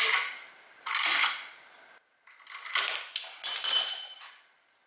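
Metal hand tools and hardware clanking and clinking together, about five sharp strikes with a brief metallic ring: one at the start, one about a second in, and a quick cluster around three to four seconds.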